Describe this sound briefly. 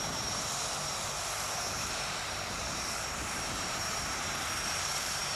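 Twin Otter's two PT6A turboprop engines running at taxi power.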